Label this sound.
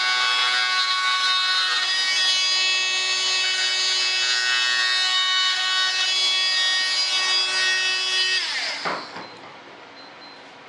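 rotary tool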